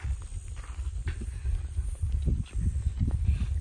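Wind buffeting the microphone in an uneven low rumble that starts abruptly, with footsteps on a dirt road.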